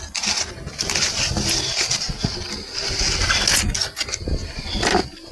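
Knife cutting and handling prickly-pear cactus pads among rustling plants, with two sharp snaps, about two-thirds of the way in and near the end. A bird calls faintly in the background.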